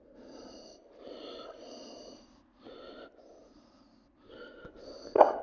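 A single loud gunshot about five seconds in, a sharp crack that dies away quickly, over a low rushing background noise.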